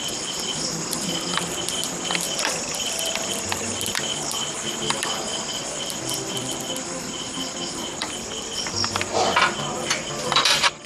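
Crickets chirring steadily and high-pitched, with a few sharp single clicks and a short clatter of taps near the end, which cuts off suddenly.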